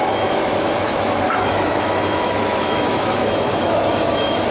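Heavy workshop machinery running steadily, with a few faint steady whining tones and one short click about one and a half seconds in.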